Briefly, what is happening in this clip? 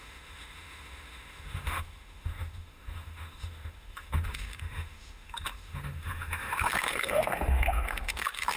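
Water sloshing and splashing close to the camera on the gaff as a king mackerel is gaffed at the surface and hauled aboard, over a low rumble, with scattered knocks.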